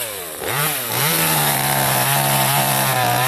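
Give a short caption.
Small 25cc two-stroke Chinese Stihl-clone chainsaw running at high revs while cutting through brush and branches. It drops back several times and revs up again between cuts. The saw is being broken in.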